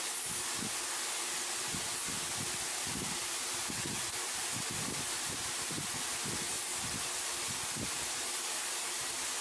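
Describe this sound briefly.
Soft, irregular rustling and light bumps of hands and yarn handled close to the microphone as a strand of black yarn is wrapped tightly around a braided yarn tie, over a steady faint hiss.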